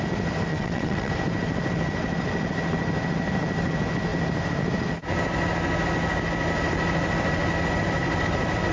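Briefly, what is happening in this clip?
Helicopter in flight, heard from inside the cabin: a loud, steady drone with a constant high whine over it, broken by a few momentary dropouts.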